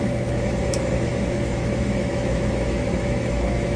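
Steady mechanical hum from a running room appliance, with a single faint click about a second in.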